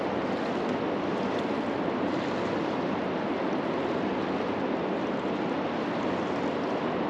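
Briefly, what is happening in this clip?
Steady rushing of river water, a continuous even noise that does not rise or fall.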